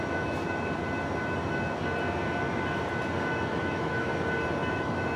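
SunRail commuter train running steadily: an even mechanical noise with a thin high whine of several steady tones over it.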